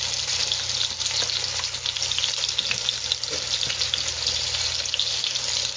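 Hot oil and pork roast juices sizzling steadily in a pot on the stove, with small crackles and pops throughout.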